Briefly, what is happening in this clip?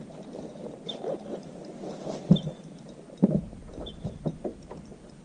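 Irregular knocks and thumps of gear and footing on a fishing boat.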